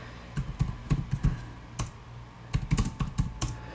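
Keys clicking on a computer keyboard as terminal commands are typed, in two short runs of keystrokes with a gap near the middle broken by a single click.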